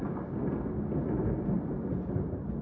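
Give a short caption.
Thunder rumbling in long rolls.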